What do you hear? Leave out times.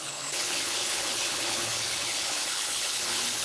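Angle grinder with a cutoff wheel cutting through 3/16-inch steel rectangular tubing, a loud, steady grinding whine and hiss.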